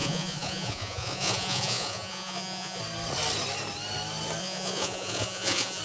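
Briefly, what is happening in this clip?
Gas-powered lawn equipment engine running steadily, its pitch rising and falling as the revs change, with a few sharp knocks.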